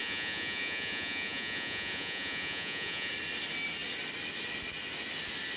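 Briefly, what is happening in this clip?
Electric arc welding on steel plate.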